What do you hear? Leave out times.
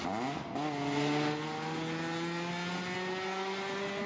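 Opel Astra rally car's engine revving hard as it accelerates, its pitch climbing and dropping back again and again through the gear changes.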